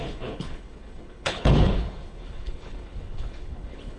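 A door shutting with a thump about one and a half seconds in, among fainter knocks and rustles.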